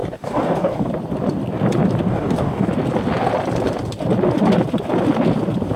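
Wind buffeting the camera microphone: a rough, uneven rumble that swells and fades.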